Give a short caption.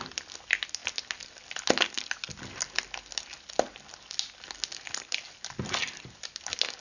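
Thick, wet slime mixed with small foam balls being kneaded and stretched by hand.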